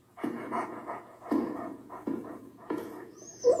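A dog panting in a string of short breaths.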